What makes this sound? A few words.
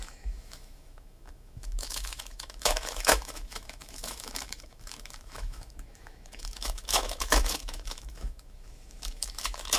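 card pack wrapper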